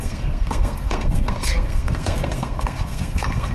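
Tennis practice on a hard court: racquet strikes and ball bounces, heard as a string of sharp, irregular knocks, several a second at times, over a low background rumble.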